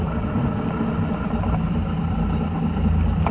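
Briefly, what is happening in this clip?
Fishing boat's engine running with a steady low drone, with scattered clicks and knocks from gear on deck.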